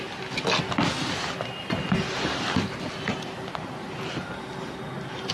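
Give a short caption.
A key scraping through and tearing plastic packing tape on a cardboard shipping box, with irregular rips, scrapes and cardboard rustles.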